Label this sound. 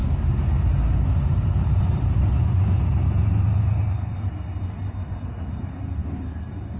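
diesel locomotive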